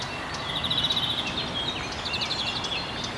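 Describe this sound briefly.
Small birds singing and calling, a mix of chirps, whistled glides and several rapid rattling trills, over steady outdoor background noise.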